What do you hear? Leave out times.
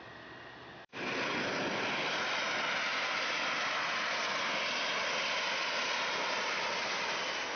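Jet engines of a Bombardier CRJ regional jet taxiing: a steady hum with a faint high whine.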